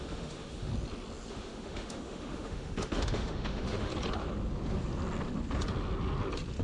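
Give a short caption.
Wind rushing over the action-camera microphone while a Commencal Supreme DH downhill mountain bike rolls fast down a dirt trail, its tyres on the dirt and the bike rattling, with frequent sharp knocks as it hits bumps and roots.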